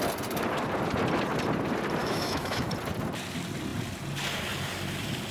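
Wind buffeting the microphone and water rushing and splashing along the hull of a sailboat under way. The noise is steady but shifts abruptly twice near the middle.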